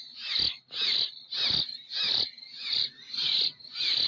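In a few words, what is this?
myna chick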